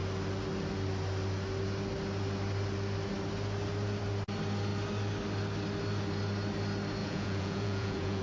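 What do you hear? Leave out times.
Steady, unbroken mechanical drone: a low hum with a higher steady tone above it.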